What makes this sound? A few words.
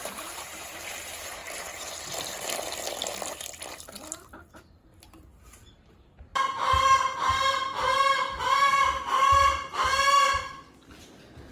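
hose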